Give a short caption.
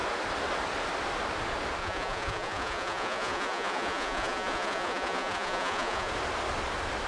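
Rushing water of a fast stream or river, a steady even rush with an uneven low rumble beneath it.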